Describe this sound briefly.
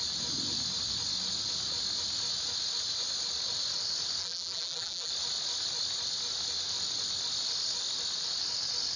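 Steady high-pitched insect chorus, one continuous drone without pauses.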